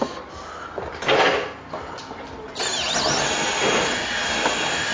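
Cordless drill boring into the plywood floor of a van's load area to fix down a seat-bed frame: a short burst about a second in, then a longer steady run from about three seconds in.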